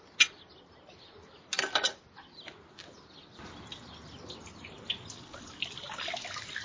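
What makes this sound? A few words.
water tap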